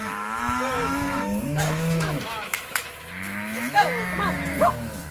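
Cattle bawling: calves penned apart from the cows, with several long calls overlapping one after another. Two sharp clicks come about two and a half seconds in.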